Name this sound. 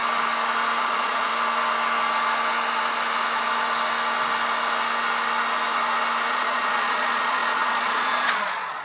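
heat gun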